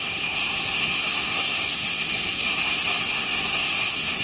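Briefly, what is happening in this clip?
Large sawmill band saw running steadily with a constant high whine as a log is fed through the blade and sawn lengthwise.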